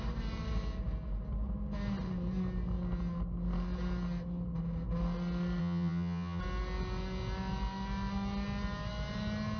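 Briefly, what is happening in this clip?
Racing Honda Civic's four-cylinder engine heard from inside the stripped, caged cabin at racing speed, its note rising on the throttle and dropping back several times as the car goes through corners.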